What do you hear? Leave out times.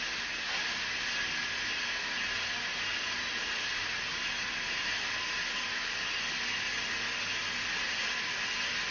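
Hexagonal wire netting machine running with a steady, even whir and hiss and a faint constant hum, with no distinct knocks or beat.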